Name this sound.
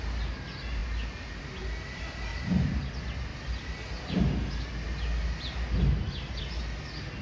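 wind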